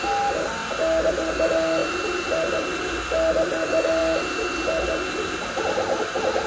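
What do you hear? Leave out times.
Sapphire Plus 3D printer printing at 130 mm/s.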